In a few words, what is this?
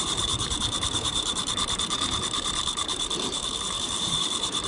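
fishing reel drag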